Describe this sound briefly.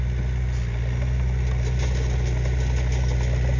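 Diesel engine of a small crawler bulldozer running steadily as it pushes dirt, a low even engine hum.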